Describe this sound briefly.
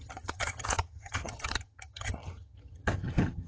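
Screwdriver turning the cable-clamp screw on a metal electrical box: a string of small clicks and metal scrapes.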